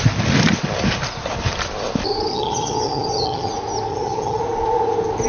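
Footsteps and clothing rustle of people walking over grass. About one and a half seconds in, small birds start chirping and trilling in the woodland, with a quick run of high chirps near the end.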